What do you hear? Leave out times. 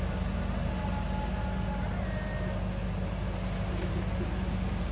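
Sumitomo S265 long-reach excavator's diesel engine running steadily as the hydraulic arm digs mud from the river and swings the bucket back to the bank.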